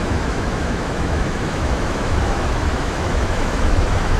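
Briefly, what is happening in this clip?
Sea surf breaking and washing up onto a sandy beach: a steady rushing noise.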